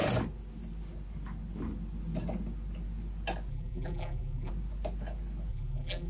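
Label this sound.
sewing machine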